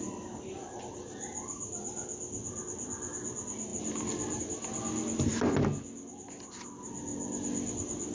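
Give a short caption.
Small clicks and taps of metal spinning-reel parts being handled.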